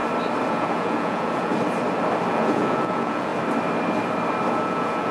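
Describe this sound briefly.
Running noise of a JR East 205 series electric train, heard from inside one of its motor cars: a steady wheel-on-rail rumble with a faint even whine, the train holding a constant speed.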